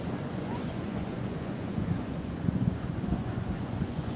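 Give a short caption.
Ocean surf breaking and whitewater churning over a rocky shore: a steady, loud rush of foaming water.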